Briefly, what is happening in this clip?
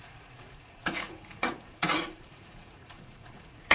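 Metal spatula stirring chop suey in a metal wok: irregular scrapes and knocks against the pan.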